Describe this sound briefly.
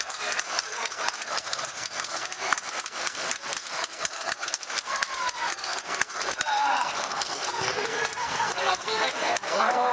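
Many fencing blades clicking and clashing against each other in a dense, irregular clatter as several pairs of fencers drill at once.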